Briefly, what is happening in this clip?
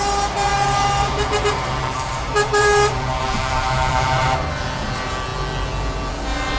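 Convoy of heavy trucks, Scanias among them, driving past close by with a steady low engine rumble.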